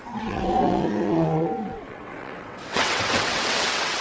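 A growling creature roar lasting under two seconds and dropping in pitch at the end. From about three seconds in there is a steady rushing hiss.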